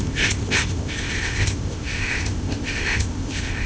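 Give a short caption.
LASSCo BBS-1 stainless steel safety razor with a Gillette Silver Blue blade rasping through two days' stubble on a lathered neck.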